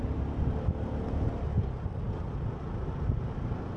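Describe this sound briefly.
Road vehicle engine and traffic noise with wind buffeting the microphone, a steady low rumble throughout.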